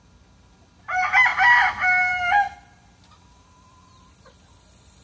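A gamefowl rooster crowing once, starting a little over half a second in and lasting under two seconds; the crow steps through a few pitches and ends on a held note.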